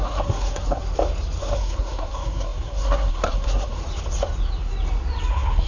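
Light clicks and scrapes of a thin metal pry tool and a plastic pry card working under a phone's glued back glass, over a steady low hum. Birds call in the background from about four and a half seconds in.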